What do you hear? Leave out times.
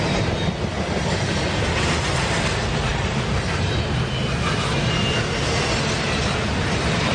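Double-stack intermodal freight train's loaded well cars rolling past close by: a steady, loud rumble of steel wheels on rail, with faint high tones coming and going.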